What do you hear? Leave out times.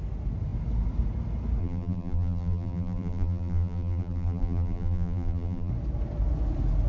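Toyota Land Cruiser 80 Series (FZJ80) on the move: the steady rumble of its 4.5-litre inline-six and the road.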